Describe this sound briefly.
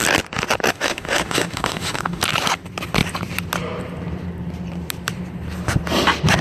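Rustling, scraping and crackling of clothing rubbing against a hidden recorder's microphone.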